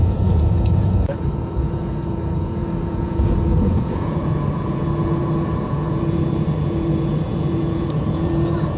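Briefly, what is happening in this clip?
Airbus A320 heard from inside the cabin as it slows after touchdown.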